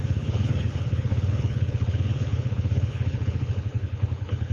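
Modenas Kriss motorcycle's small single-cylinder engine idling with a fast, steady putter, running on its own after starting on the electric starter.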